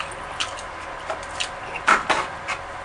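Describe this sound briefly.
Plastic fork scraping and tapping in a styrofoam takeout clamshell and a small plastic sauce cup, with chewing. The sounds come as scattered clicks.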